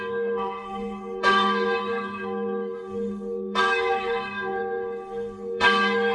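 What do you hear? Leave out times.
A single church bell swung by its electric motor drive.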